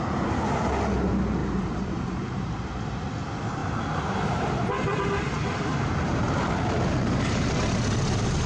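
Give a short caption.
Steady outdoor background noise of motor traffic.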